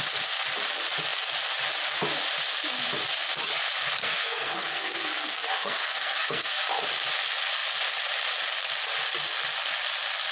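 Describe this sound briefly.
Pork and green vegetable stalks sizzling in a hot wok, with a steel spoon stirring and scraping against the pan in scattered clicks and knocks.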